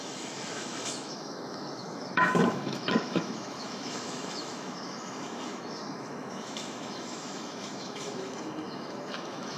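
A few sharp clacks of stone against stone or a tool on stone while a stone edging strip is set in mortar. The first clack, about two seconds in, is the loudest and rings briefly, and two or three lighter ones follow within a second, over steady outdoor background noise.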